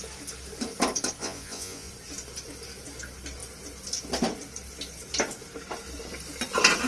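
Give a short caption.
Steel slotted spoon clinking and scraping against an aluminium pressure cooker as fried potato pieces are lifted out of the oil.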